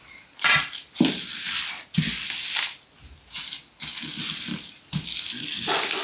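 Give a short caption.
Wooden rolling pin rolling out a soft pastry dough on a cloth-covered table, with irregular knocks as the pin is set down and moved, and rustling and crinkling of the tablecloth as hands press and shift the dough.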